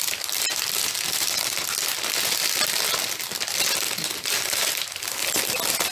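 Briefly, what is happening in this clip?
Small plastic bags of diamond-painting drills crinkling and rustling as they are handled and packed back into a larger plastic bag, an irregular crackle with many small clicks.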